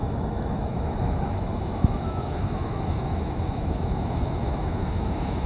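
High-pitched whine of the E-flite Havoc's 80mm electric ducted fan with a Wemotec EVO rotor. It comes in about half a second in and carries on with a wavering pitch.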